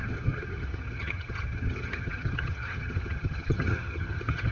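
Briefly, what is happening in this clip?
Dirt bike engine running at low revs on a rocky single track, with frequent knocks and clatter from the tyres and suspension over loose rocks, heard through a helmet-mounted camera.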